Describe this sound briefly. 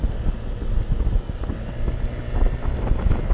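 Wind rushing and buffeting on the microphone of a moving motorcycle, with the bike's engine running underneath.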